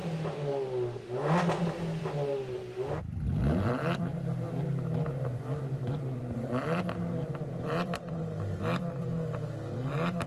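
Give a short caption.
Car engine revved hard through a loud modified exhaust.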